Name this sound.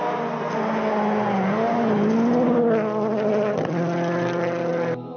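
rally car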